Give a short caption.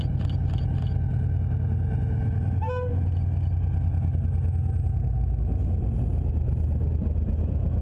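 Irish Rail GM 071-class diesel locomotive (EMD 645 two-stroke engine) drawing near and passing close by.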